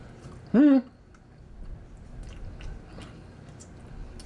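A man chewing and biting into turkey meat off the bone, with scattered small wet clicks of chewing and a short hummed 'mm' about a second in.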